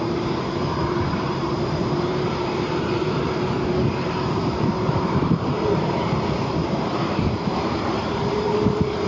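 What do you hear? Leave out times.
Boeing KC-767J tanker's twin turbofan engines running steadily as the aircraft taxis on the runway.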